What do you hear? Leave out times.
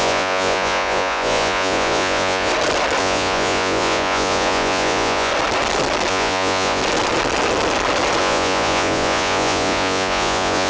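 Dense, unbroken barrage of black-powder firecrackers going off in a Kerala temple fireworks display (vedikettu). The overlapping blasts merge into one steady, very loud din with a constant crackle.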